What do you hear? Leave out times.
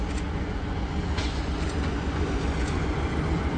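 M62-series diesel locomotive passing close by, its two-stroke V12 diesel engine drone growing louder as it approaches.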